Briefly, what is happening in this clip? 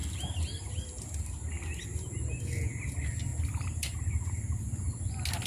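Birds chirping in short repeated calls, with a few sharp clicks and knocks from bamboo strips being handled and tied into a lattice.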